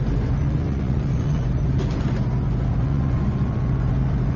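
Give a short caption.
New Routemaster diesel-electric hybrid double-decker bus under way, heard from on board: a steady low engine drone.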